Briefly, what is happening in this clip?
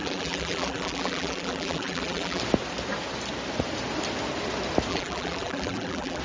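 Heavy rain pouring onto a flooded street: a steady hiss with many scattered drop clicks.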